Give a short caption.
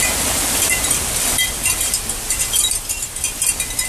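Heavy thunderstorm rain pouring down with wind, and many light clinks ringing at a few fixed high pitches.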